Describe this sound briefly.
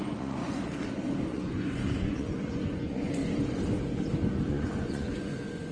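Pilatus PC-12's single PT6A turboprop engine and propeller running, first more distantly as the aircraft rolls out along the runway.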